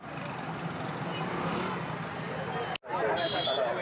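Road traffic noise with a steady hum of vehicle engines, cut off abruptly about three seconds in. Then people talking over the traffic, with a brief high-pitched tone.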